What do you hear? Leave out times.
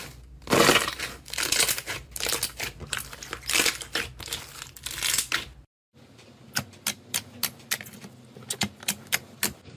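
Slime being squeezed and pressed by hand, making wet squelches and crackling pops of trapped air in a run of separate bursts.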